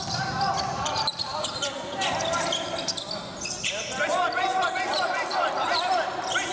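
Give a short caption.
Live basketball court sound: a ball being dribbled on a hardwood floor while players call out to each other, in a large, empty arena.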